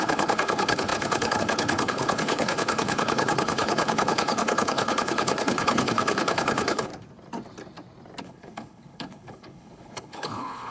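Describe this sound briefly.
Brother PE-770 home embroidery machine stitching at speed.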